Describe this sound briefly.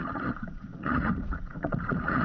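Small sea ripples lapping and slapping against a kayak's hull close to the microphone: an irregular run of small splashes and knocks that swells and eases.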